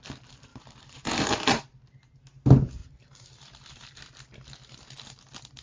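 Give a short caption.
Clear plastic packing tape being peeled and torn off a cardboard shipping box by hand, in many short scratchy rips and crinkles.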